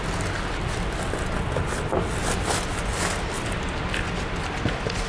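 A steady low room hum, with a few light clicks and taps scattered through it as parcels and small machined parts are handled.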